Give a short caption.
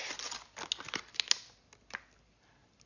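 Clear plastic packaging crinkling and crackling as a shrink-wrapped pack of paint pots is handled.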